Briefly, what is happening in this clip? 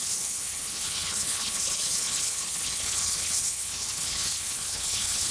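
A high-pressure washer jet is blasting water onto the steel spiked roller of a farm implement: a loud, steady hiss with a low hum underneath.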